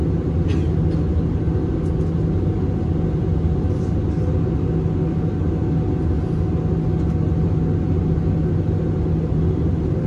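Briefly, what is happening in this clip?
Steady cabin noise of an Airbus A320-216 in descent, heard from a window seat over the wing: a low drone of its CFM56 engines and the airflow, with a faint steady hum on top.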